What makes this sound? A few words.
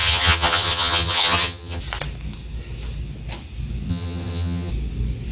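foil wrapper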